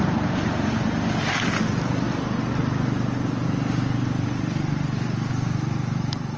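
Outdoor woodland ambience: a steady high-pitched insect drone over a low rumble, with a brief rustle about one and a half seconds in and a faint click near the end.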